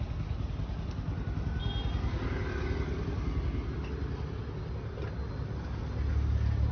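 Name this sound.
vehicle engine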